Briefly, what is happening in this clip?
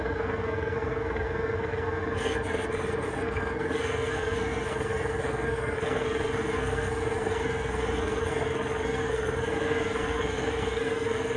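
Metal lathe running with a steady hum while its tool cuts a spinning metal part, peeling off curled chips.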